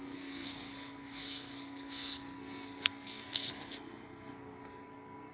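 Soft rustling and rubbing noises of movement and handling, with a sharp click a little over two and a half seconds in and a couple of fainter clicks just after, over a steady low hum.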